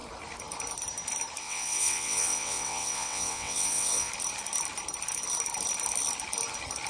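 Spinning reel ticking and whirring steadily as line is worked in against a hooked trout.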